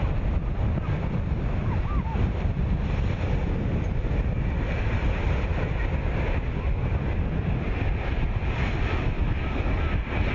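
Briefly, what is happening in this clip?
Steady rush of jet aircraft noise under heavy wind buffeting on the microphone: the distant four-turbofan engines of a C-17 Globemaster III transport.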